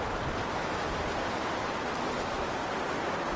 Merrick Park, Bournemouth, UK - Merrick Park ambient wind in trees
20 September 2012, 10:59